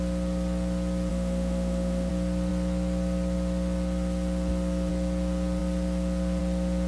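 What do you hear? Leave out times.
Steady electrical mains hum, a buzzy chord of several fixed tones, over a layer of hiss on the recording's audio track, with nothing else happening.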